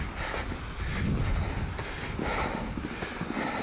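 Low, steady rumble of wind buffeting the camera's microphone as an electric mountain bike is ridden slowly through deep, soft snow.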